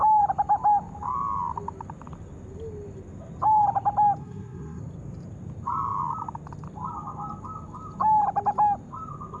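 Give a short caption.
Silver zebra dove (perkutut) cooing.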